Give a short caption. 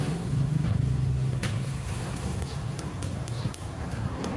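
Hammer tapping a nail into dry coconut flower bud sticks.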